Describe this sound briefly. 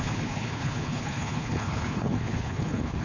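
Fire engines' diesel engines running steadily at the scene, a continuous low drone with no let-up.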